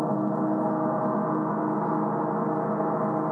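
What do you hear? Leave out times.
A large 60-inch symphonic gong played continuously, a dense sustained wash of many overlapping tones.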